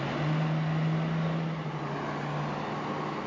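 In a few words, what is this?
garbage truck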